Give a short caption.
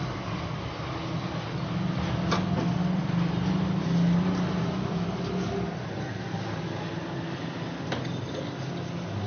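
Cylinder polishing machine running with a steady low hum, with a few sharp metallic clinks as cylinder parts are handled and fitted onto its shaft.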